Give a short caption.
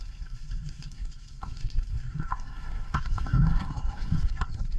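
Underwater sound picked up by a diving camera: a steady low rush of water with scattered clicks and knocks from a spearfisher's movements and gear.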